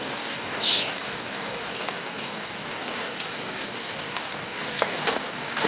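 Steady hiss of outdoor background noise, rain-like, with a short brighter rustle about half a second in and a few faint ticks.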